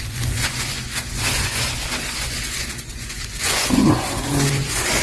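Crinkling and rustling as a gloved hand rummages through moist worm compost.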